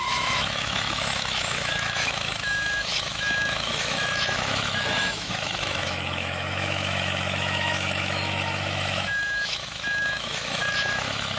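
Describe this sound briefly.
Heavy vehicle engine running steadily.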